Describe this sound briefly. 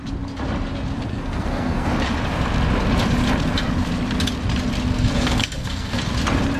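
High-reach demolition excavator's hydraulic crusher jaws biting into reinforced concrete: continuous crunching and cracking with rubble falling, over the steady drone of the machine.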